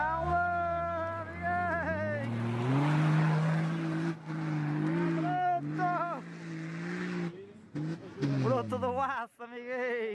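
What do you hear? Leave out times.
A modified off-road 4x4's engine revving up and down under heavy load as the truck climbs a steep, rocky dirt slope, its pitch rising and falling with the throttle.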